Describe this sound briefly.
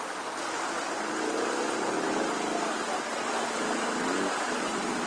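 Fast-flowing Mura River in flood, its high water rushing and swirling past a moored pontoon in a steady rush.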